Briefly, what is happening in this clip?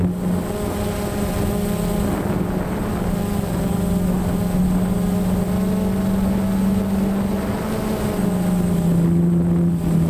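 DJI Phantom quadcopter's brushless motors and propellers buzzing in flight, heard up close from the camera mounted on the drone.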